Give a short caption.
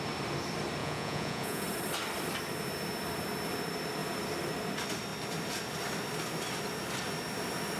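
Steady, loud machinery noise of a heat-treatment furnace line, with a faint high whine and occasional metallic clicks and clanks.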